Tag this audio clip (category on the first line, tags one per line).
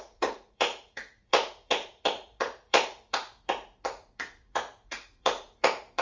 Sound effects > Human sounds and actions
Applaud
Applauding
Applause
AV2
clap
clapping
FR-AV2
individual
indoor
NT5
person
Rode
solo
Solo-crowd
Tascam
XY